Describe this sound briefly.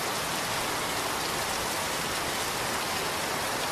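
Steady rain falling, an even hiss of many drops without a break.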